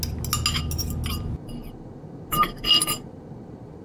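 A metal spoon scraping and tapping against a ceramic bowl in quick light clicks as beaten eggs are scraped out, then two louder ringing clinks of spoon and ceramic dishes about two and a half to three seconds in.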